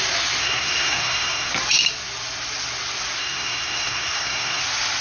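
Diced onions sizzling steadily in hot oil in a hammered metal kadai, frying toward golden brown. Just before two seconds in, a quick few clacks of the wooden spatula against the pan are the loudest sound.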